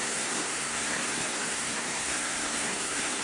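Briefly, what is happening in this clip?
Shallow rocky stream running over boulders: a steady rush of water.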